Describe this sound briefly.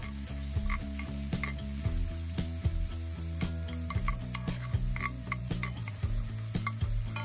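Diced onion and garlic sizzling in fat in a cast-iron skillet while a spoon scrapes and taps against the pan as they are stirred, over a low steady hum.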